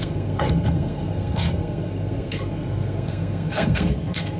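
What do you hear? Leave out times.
Metal spatulas chopping and scraping rolled-ice-cream mixture on a stainless-steel cold plate. They go in clusters of sharp taps and scrapes with short pauses between, over a steady low hum.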